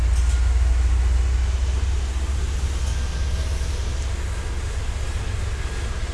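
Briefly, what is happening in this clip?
Cabin noise of a MAZ-105 city bus under way: a steady low rumble from the drivetrain and road, with a faint high whine on top.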